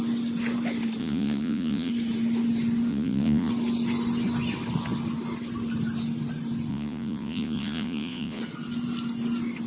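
A steady low hum held at one pitch, like a small motor running at constant speed, dropping out briefly twice, over a hiss of outdoor noise with a few faint knocks.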